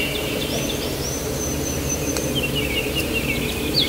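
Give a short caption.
Spring chorus of several songbirds singing and calling over one another: high chirps, trills and quick runs of notes, with a steady low hum underneath.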